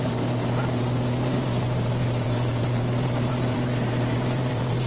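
Light aircraft's piston engine and propeller droning steadily at cruise, heard from inside the cabin, with a low even hum under a broad rushing noise.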